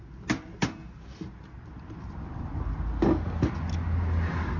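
Sharp clicks and knocks of parts and tools being handled on a workbench: two close together early on, two more a little past halfway. A low hum swells in the second half.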